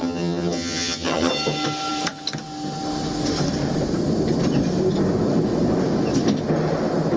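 A W-class tram rolling out along the depot track, heard from inside the cab. It runs with a steady rumble and several sharp clacks from rail joints and points, with a brief steady whine about one and a half seconds in.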